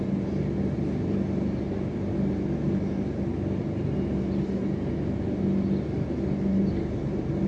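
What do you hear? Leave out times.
A steady low hum over a rumble.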